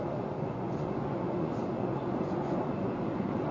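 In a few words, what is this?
jet engine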